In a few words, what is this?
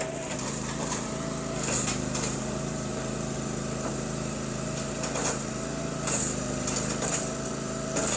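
log splitter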